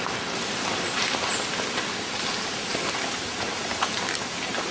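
Steady hiss of rainforest ambience, with a few faint, irregular ticks.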